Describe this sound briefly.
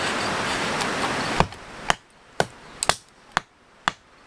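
Firewood being split with a hatchet.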